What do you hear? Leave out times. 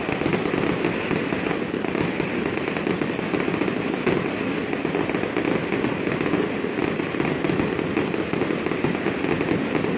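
Fireworks going off in a continuous barrage of rapid crackling and popping, with no pause. The sound comes from aerial shells bursting overhead and ground fountains spraying sparks.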